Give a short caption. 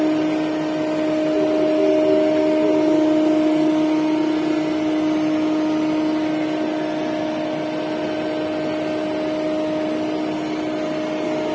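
Line boring machine running steadily, a constant even hum from its boring-bar drive.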